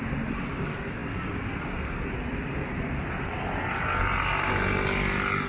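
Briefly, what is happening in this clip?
Road traffic: cars running along a busy city street in a steady rumble.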